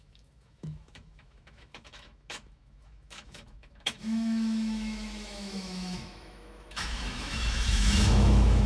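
Ignition key clicking in the switch, a short steady hum on key-on, then the turbocharged 5.3-litre LS V8 cranks and starts about six and a half seconds in, settling into a loud steady idle.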